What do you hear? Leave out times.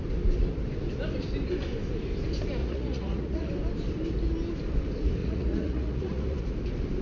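Steady low rumble of wind and open-air ambience on a GoPro microphone, muffled, with faint distant voices now and then.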